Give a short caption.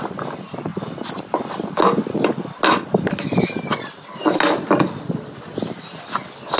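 Wooden boards and a steel square being handled and set down on a workbench while timber is marked out: irregular knocks and clicks of wood and metal on the bench top.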